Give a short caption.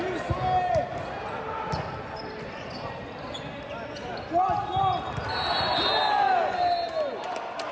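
Indoor volleyball play in a large echoing gym: players shouting and calling to each other, sneakers squeaking on the court floor, and the thuds of the ball being hit and landing.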